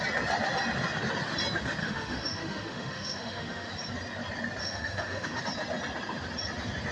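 Freight train's covered hopper cars rolling past at close range: steady rumble and clatter of steel wheels on the rail, with a thin, steady high wheel squeal and a faint high chirp repeating a little more than once a second.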